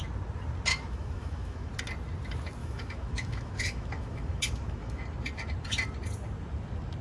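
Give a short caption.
Light metallic clicks and clinks at irregular intervals over a steady low rumble: wheel bolts and hand tools being handled while a car wheel is bolted back on.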